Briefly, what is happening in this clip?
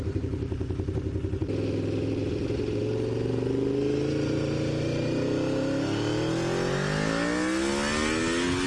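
Honda VFR V4 motorcycle engine idling.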